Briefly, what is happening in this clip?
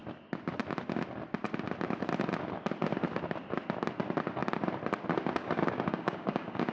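Daytime display fireworks.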